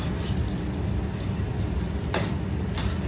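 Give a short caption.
A utensil stirring cooked shell macaroni and ground beef in a large skillet, with a few sharp knocks of the utensil against the pan over a steady low background hum.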